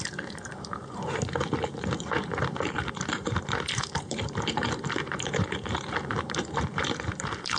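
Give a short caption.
Close-miked chewing of raw croaker (minneo) sashimi: dense, irregular wet mouth clicks and smacks.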